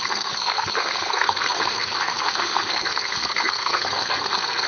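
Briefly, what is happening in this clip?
Aquarium air bubbler: a steady stream of bubbles trickling and bubbling through water, unchanging throughout.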